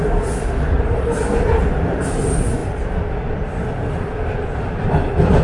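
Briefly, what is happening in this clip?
Toronto subway train on TTC Line 1 running along the track, a steady rumble with high wheel squeals that come and go.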